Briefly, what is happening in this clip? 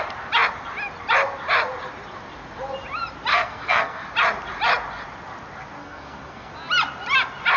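A dog barking repeatedly: short, sharp barks in quick runs of three to five.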